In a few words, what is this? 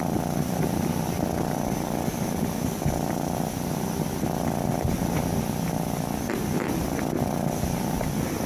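cat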